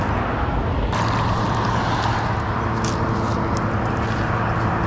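A motor hums steadily, setting in about a second in, over a continuous rushing noise. There is a sharp click at the start and a few light clicks later.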